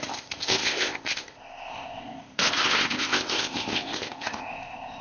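Clear plastic bags holding model-kit runners crinkling and crackling as they are handled, in two spells, the second starting about two seconds in.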